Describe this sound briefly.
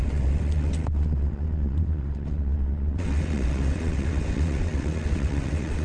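Steady, loud rushing noise of airflow and engines inside a C-17 Globemaster III's cargo hold with the rear ramp open in flight, heaviest in the low rumble.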